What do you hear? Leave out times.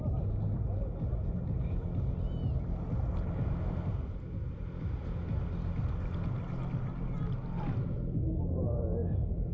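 Seawater sloshing and churning around a waterproofed GoPro action camera held at the ocean surface, with the deep, muffled rumble of small surf.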